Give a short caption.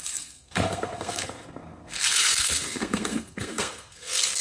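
Hands handling small silicone and plastic toys, including a zippered silicone pouch: irregular scraping, rubbing and clicking noises in short bursts, louder in a few spots.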